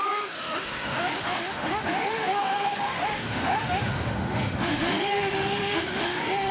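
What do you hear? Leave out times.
Several 1/8-scale nitro buggies' small .21 glow engines revving as they race round a dirt track. Many overlapping engine notes rise and fall constantly as the drivers throttle on and off.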